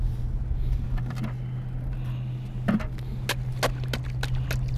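A wooden stick jabbing and chopping at thin ice skimmed over an ice-fishing hole: a run of sharp knocks and ice clinks, several a second, starting about three seconds in, over a steady low hum.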